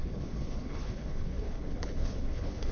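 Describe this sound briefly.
Hands flexing and squeezing a cured silicone rubber mold, with faint rubbing and a few soft clicks over a steady low hum.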